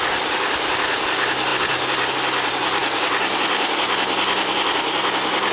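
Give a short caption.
O-gauge model steam locomotive and freight cars running on three-rail track: a steady whirring rumble of motors and wheels.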